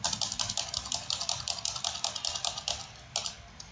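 A computer keyboard key tapped rapidly and evenly, about seven clicks a second for nearly three seconds, then two more taps. It is the Backspace key, pressed over and over to delete a run of spaces in a line of text.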